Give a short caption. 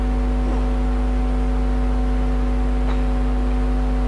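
Steady electrical mains hum from the microphone and sound system.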